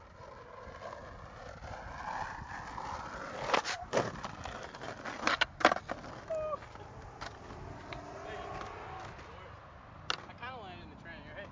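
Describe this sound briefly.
Skateboard wheels rolling on pavement, growing louder as the board approaches.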